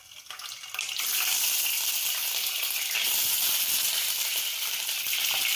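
Peeled hard-boiled eggs frying in hot oil in a kadai, the oil sizzling and spattering with a dense crackling hiss that starts suddenly about a second in.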